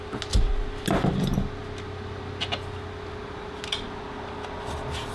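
Metal hand tools clinking and knocking together as they are handled, with a sharp clink about a second in and a few lighter ticks later, over a steady hum.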